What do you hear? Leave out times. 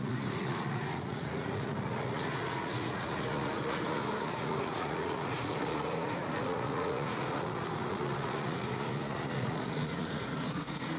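A field of dirt modified race cars racing on a dirt oval, their V8 engines blending into a continuous loud drone whose pitch keeps rising and falling as the cars go around.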